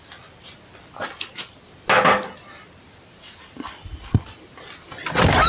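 Handling and movement noise as a handheld camera is carried through a room: scattered soft knocks, a thump, and a single sharp click about halfway through. Near the end comes a louder scrape with a falling squeak.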